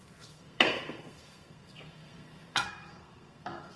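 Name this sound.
salt grinder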